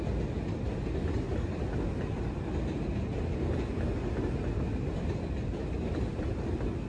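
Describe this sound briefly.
New York City subway train running past on elevated bridge track, its wheels rumbling over the rails.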